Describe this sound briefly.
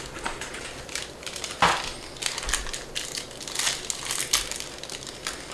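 Foil wrapper of a trading card pack crinkling and crackling as it is handled and pulled open.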